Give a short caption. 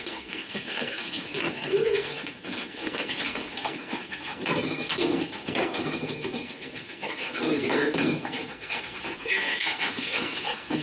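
A dog panting and sniffing in quick puffs while it searches for a scent, with scattered knocks and rustles as it moves.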